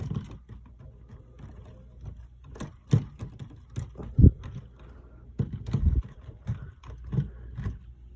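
Lego plastic clicking and knocking as the treehouse roof section is handled and fitted back onto the model: irregular small clatters, the sharpest about four seconds in.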